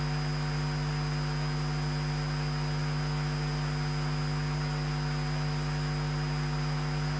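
A low, steady electrical hum: mains hum picked up in the sound feed, a deep buzzing tone with a ladder of higher overtones and a faint thin high whine above it, unchanging throughout.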